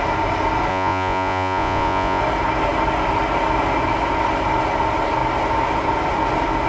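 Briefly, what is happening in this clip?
Railway locomotive running steadily: a constant low drone with a held, higher whine on top, unchanging throughout.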